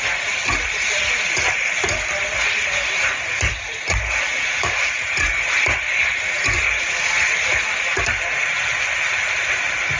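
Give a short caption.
Pork sizzling as it stir-fries in a metal wok, a metal spatula scraping and knocking irregularly against the pan.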